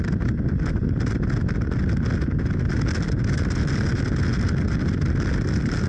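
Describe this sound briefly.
Steady rumble of a moving vehicle, with wind buffeting on the microphone.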